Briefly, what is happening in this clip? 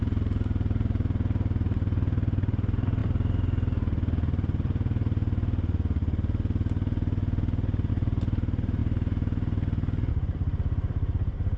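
ATV engine being started.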